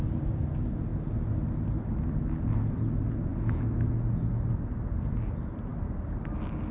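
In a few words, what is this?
rumble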